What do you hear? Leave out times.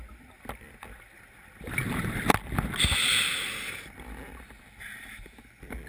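Scuba diver breathing through a regulator underwater.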